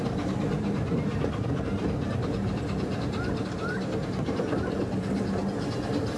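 12¼-inch gauge miniature steam railway train running along the track, its wheels rumbling steadily on the rails, with a few short high chirps in the middle.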